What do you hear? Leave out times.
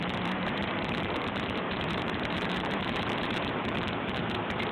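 Harley-Davidson FLSTS Heritage Springer's 1340cc Evolution V-twin engine running steadily at an even level.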